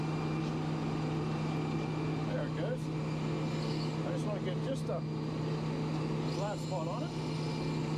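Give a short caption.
Circular sawmill running steadily on its engine, a constant drone with overtones.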